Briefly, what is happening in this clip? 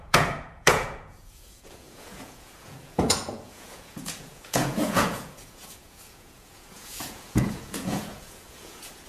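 Mallet blows on a timber mortise-and-tenon joint.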